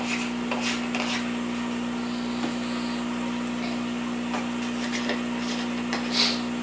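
Steady low hum with faint rustling and small plastic clicks from a plastic food jar being handled and its screw lid twisted, ending in a couple of sharper clicks near the end.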